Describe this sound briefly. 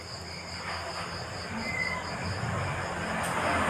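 Crickets chirping steadily.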